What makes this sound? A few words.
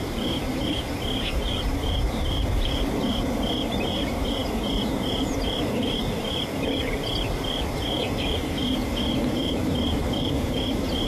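insect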